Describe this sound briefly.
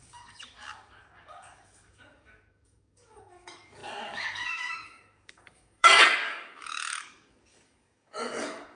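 Black-headed caique giving a string of harsh, screechy calls in short bursts with pauses between.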